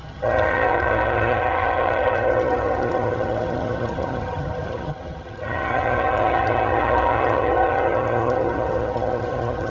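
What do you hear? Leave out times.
Norfolk Southern ES44AC locomotive's air horn sounding the grade-crossing signal: two long blasts, a short one and a final long one. After the horn stops, the diesel engines rumble on under wind buffeting the microphone.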